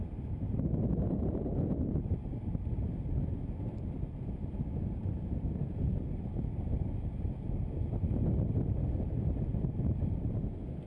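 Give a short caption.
Loud wind rush buffeting the microphone of an action camera on a moving road bike, swelling and fading as the rider's speed and the air change.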